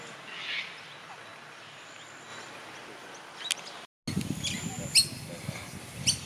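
Birds chirping over quiet outdoor ambience. After a brief dropout about four seconds in, the chirps get louder: several short, sharp calls over a low rumble.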